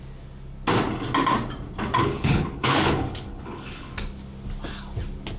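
Oven door being worked and pie pans going in: a run of knocks and clatter starting about half a second in, the loudest a slam about two and a half seconds in, then a few light clicks.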